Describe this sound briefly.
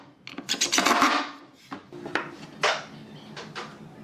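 Makita cordless impact driver driving wood screws into a pine board: four short bursts of rapid hammering, one per screw.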